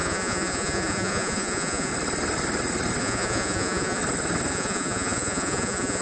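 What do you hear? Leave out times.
Sud Aviation Gazelle helicopter's turboshaft engine and main rotor running at full power, a steady loud rotor and engine noise with a high turbine whine on top.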